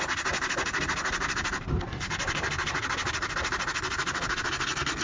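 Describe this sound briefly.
Abrasive paper rubbed hard across the commutator bars of a rewound motor armature: a rapid, gritty scratching.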